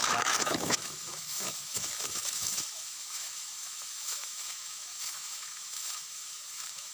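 Dry fallen bamboo leaves rustling and crackling underfoot and against the phone. It is loudest in the first second, then turns into irregular crackles, and after about three seconds settles to a faint hiss with an occasional snap.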